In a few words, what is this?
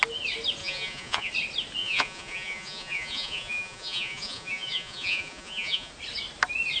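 bird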